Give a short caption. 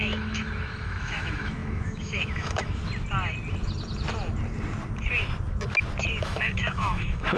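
Outdoor ambience of birds chirping in short calls, over a ragged low rumble of handling noise from the camera being carried.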